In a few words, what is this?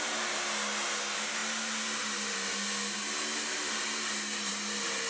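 tractor engine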